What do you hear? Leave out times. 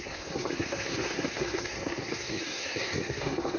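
Skis scraping and hissing over packed snow on a downhill run, with wind buffeting the microphone: a steady rushing noise with uneven surges.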